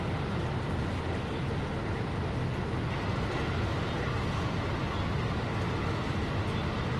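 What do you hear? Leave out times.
JR West 223 series electric train running at full line speed, about 122–124 km/h: a steady heavy rumble of wheels on rail and running gear, with faint steady high tones above it.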